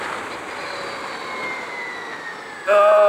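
Motorcycle riding noise: steady wind and road rush with faint engine tones slowly falling in pitch. A man's voice starts loudly near the end.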